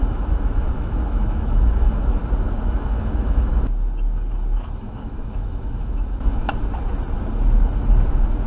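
Steady road and engine rumble from inside a car cruising on a highway, easing off for a couple of seconds in the middle, with one brief click about two-thirds of the way through.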